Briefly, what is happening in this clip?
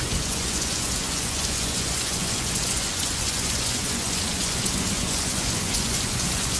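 Steady rain falling, with rolling thunder over it.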